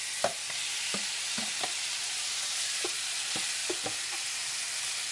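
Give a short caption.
Ground meat sizzling in hot oil in a frying pan with onions, garlic and ginger, the sizzle swelling as the meat goes in. A spatula stirs it, knocking and scraping on the pan a few times.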